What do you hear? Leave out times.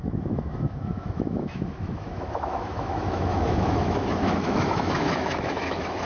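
WDM3A diesel-electric locomotive passing at speed.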